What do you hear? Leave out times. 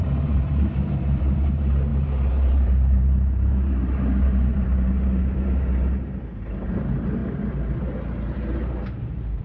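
An enclosed lifeboat's inboard diesel engine running, heard from inside the hull as a steady, loud low drone.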